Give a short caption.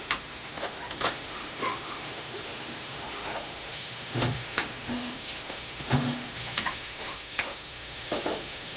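Beef and onions sizzling in oil in a metal wok while a metal spatula stirs and scrapes them, with frequent sharp clinks of metal on the pan; the braising liquid has cooked off and the meat is frying in its own oil.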